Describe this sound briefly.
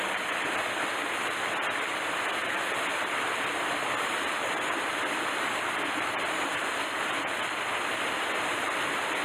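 Steady rush of a mountain stream, with a small waterfall falling into a rock pool.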